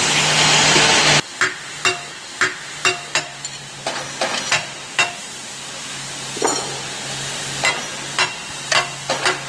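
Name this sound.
hammer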